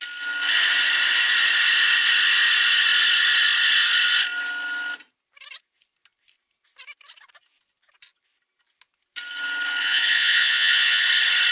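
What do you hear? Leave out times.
Drill press running with a large twist drill cutting through a steel bar, drilling the hole for a 3/4-inch tapped thread. It comes in several loud stretches with two short silent gaps between them, and a steady high whine sits over the cutting noise in the later stretches.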